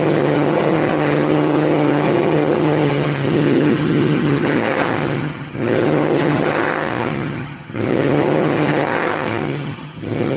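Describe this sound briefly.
DC stick welding on steel tube.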